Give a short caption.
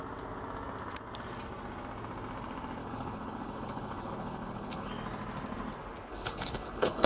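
Emerson microwave oven humming steadily.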